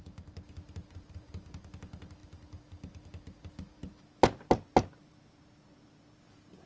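A rapid run of soft, low thumps, about six a second, growing fainter. Then, about four and a half seconds in, three loud knocks on a door in quick succession.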